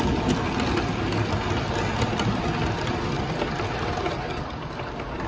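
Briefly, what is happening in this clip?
Model railway train running along the track and through the points.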